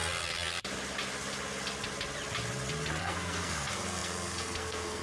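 Diesel tractor engine running steadily under load, with a brief rise and fall in pitch about three seconds in. The sound breaks off sharply for an instant less than a second in, then carries on.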